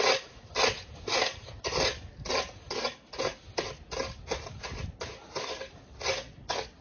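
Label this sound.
snow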